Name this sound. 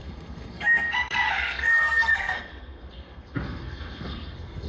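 rooster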